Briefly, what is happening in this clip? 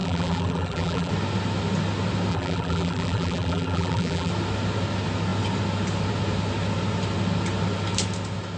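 A steady low machine hum, with a few light clicks scattered through.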